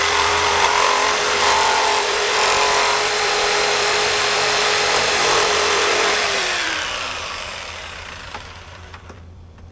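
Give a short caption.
Jigsaw cutting through a black plastic milk crate.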